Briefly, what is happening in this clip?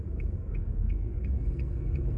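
Car engine and road rumble heard from inside the cabin while driving.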